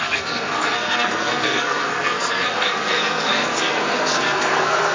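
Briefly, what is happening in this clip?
A pack of touring cars up to 1600 cc racing on a dirt autocross track.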